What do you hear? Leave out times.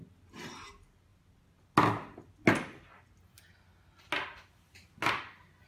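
Metal printer parts and a pair of pliers being handled and set down on a wooden tabletop: a series of about six separate knocks and clatters.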